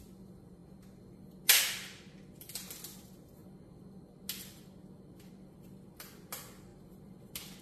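Pan of olive oil heating on the stove, crackling: one loud sharp pop about one and a half seconds in, then about five smaller scattered pops.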